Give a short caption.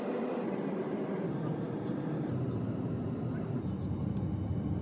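Jet airliner cabin noise on the landing approach, a steady rushing hum.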